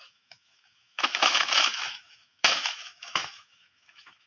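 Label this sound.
palm fibre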